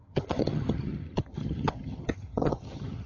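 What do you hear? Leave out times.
Aerial fireworks going off one after another: dozens of sharp bangs and pops, with stretches of crackling in between.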